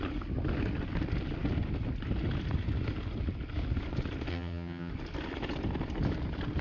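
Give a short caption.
Wind noise rumbling over a chest-mounted GoPro's microphones as a mountain bike rolls fast down a leaf-covered dirt trail, with tyre noise and scattered clicks and knocks from the bike.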